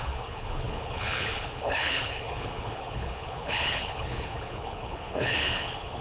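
A man's hard exertion breathing while squatting with a heavy tan: three loud, sharp breaths out at about two-second intervals, the first with a quieter breath just before it, and a fainter one near the end.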